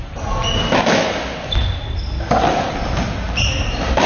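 Racquetball in play in an enclosed court: the ball struck by racquets and smacking off the walls and floor, with two loud echoing cracks, about a second in and near the end, and fainter knocks between. Short high squeaks of sneakers on the hardwood floor come now and then.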